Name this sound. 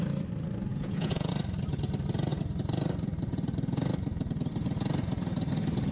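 racing car engine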